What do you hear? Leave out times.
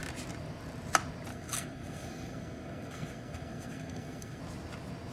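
Scattered sharp clicks, ticks and short scrapes of a laptop LCD panel being handled and pried at its edge with a plastic pick, over a steady low hum.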